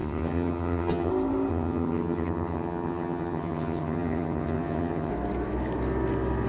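A motorboat engine running steadily. Its pitch rises briefly at the start, then holds as it grows a little louder. There is one sharp click about a second in.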